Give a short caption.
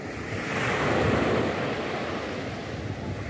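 Small Black Sea waves breaking and washing up a pebble beach at the water's edge.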